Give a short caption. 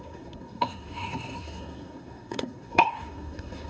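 Tools and an inspection mirror being picked up and handled: rummaging.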